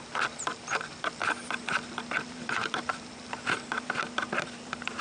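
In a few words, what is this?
clicking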